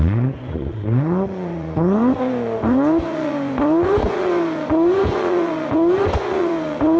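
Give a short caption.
Nissan Skyline GT-R R32's RB26DETT twin-turbo straight-six heard at the exhaust, idling steadily.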